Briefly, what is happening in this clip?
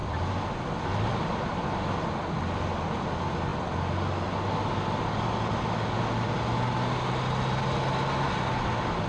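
Jeep engine running as it climbs a mountain road, heard from the hood over steady tyre and road noise.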